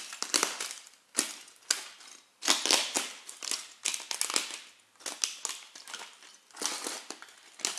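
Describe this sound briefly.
Brittle plastic pieces of a kit model toy car cracking and crunching under the rubber lug soles of Timberland boots stomping and grinding on them. The sharp snaps come in dense clusters, one after another.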